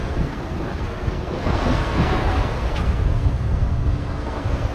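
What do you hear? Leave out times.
Rough sea rushing and breaking along a sailing ship's hull, with wind buffeting the microphone.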